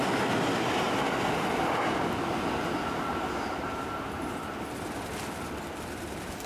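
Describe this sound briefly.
Electric commuter train passing along the next track at the platform with steady rail and wheel running noise.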